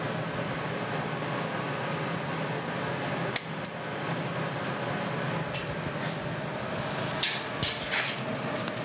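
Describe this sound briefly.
Steel glassblowing tools clink and knock against the workbench and blowpipe a handful of times.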